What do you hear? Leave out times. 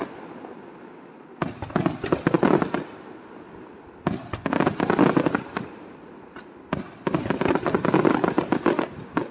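Aerial fireworks display.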